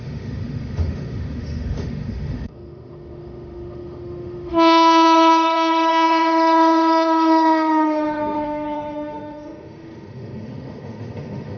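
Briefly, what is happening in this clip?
Indian Railways passenger train running on the track, a steady rumble with clicks from the rail joints.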